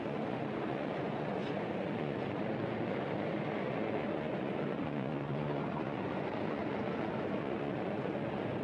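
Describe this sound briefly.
Steady loud din of street traffic and a train running on the elevated railway overhead.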